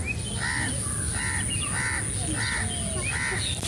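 A bird calling over and over in a steady series, about one call every two-thirds of a second, with fainter chirps of other birds behind it. A single sharp click near the end.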